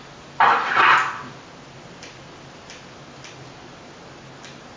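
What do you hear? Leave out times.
Handling noise at a fly-tying vise while a streamer brush is wrapped on the hook.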